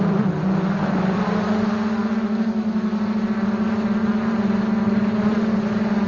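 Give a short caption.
DJI Mavic 2 quadcopter's propellers and motors buzzing loudly, heard close up from a camera mounted on top of the drone.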